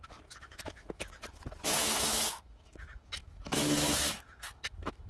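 Compact cordless ratchet running in two short bursts, a little over a second apart, spinning off the 13 or 15 mm windshield wiper arm nuts. Light clicks of tool handling around them.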